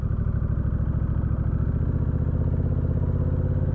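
Honda Rebel 1100 DCT's parallel-twin engine running steadily while the bike rolls along at low speed.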